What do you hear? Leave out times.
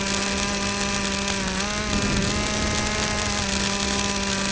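Electric motor and propeller of a Harbor Freight Wild Hawk foam RC airplane, heard up close from a camera on board.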